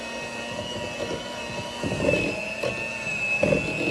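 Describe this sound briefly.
Black & Decker electric hand mixer running steadily with a high motor whine, its beaters whipping butter and powdered sugar into buttercream in a glass bowl.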